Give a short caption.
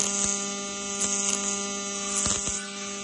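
MIG/MAG welding arc running a pass of a multipass weld on thick steel plate: a steady buzzing hum with dense crackling.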